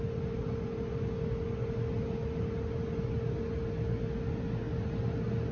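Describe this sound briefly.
Liebert precision air-conditioning unit running: a steady rush of fan and machinery noise with one constant mid-pitched hum.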